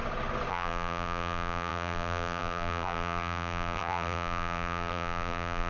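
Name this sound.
spoon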